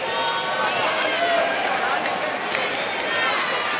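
Boxing arena crowd: many voices shouting and calling at once, with one sharp knock about a second in.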